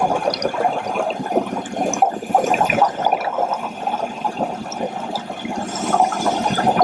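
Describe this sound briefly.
Underwater sound through a dive camera housing.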